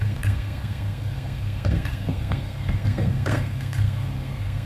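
A few scattered computer keyboard keystrokes, faint sharp clicks a second or so apart, over a steady low hum.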